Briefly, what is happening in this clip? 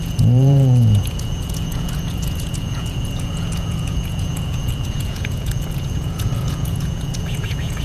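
A cat eating canned food from a plastic bowl, with faint small clicks and smacks from its chewing, over a steady high trill of night insects.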